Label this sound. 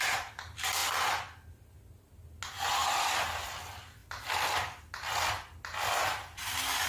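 RC car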